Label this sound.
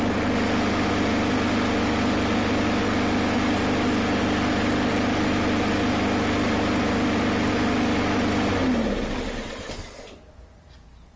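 lawn mower engine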